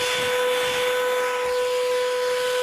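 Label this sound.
handheld vacuum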